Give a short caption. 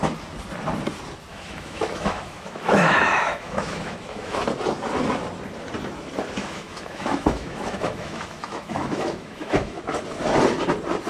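Footsteps scuffing and splashing over wet rock and shallow water inside a cave, with irregular knocks and scrapes. Brief indistinct voices come and go.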